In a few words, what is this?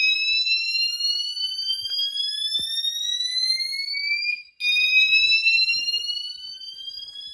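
fire alarm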